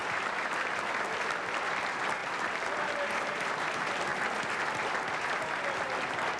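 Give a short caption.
Audience applauding steadily, a long sustained round of clapping from a large crowd.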